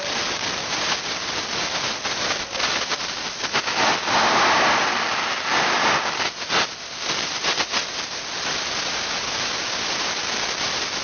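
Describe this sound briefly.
200-pound-thrust jet engine with a centrifugal compressor running: a steady loud roar with a high-pitched compressor whine.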